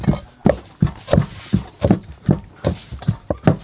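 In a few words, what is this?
knife chopping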